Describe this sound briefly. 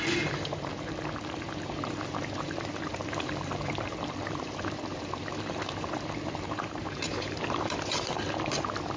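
Thick chicken curry bubbling at a simmer in a pot.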